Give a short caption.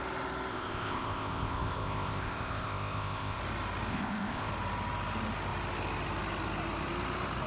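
Two Millat Massey Ferguson tractors' diesel engines running hard together under load in a head-to-head power contest.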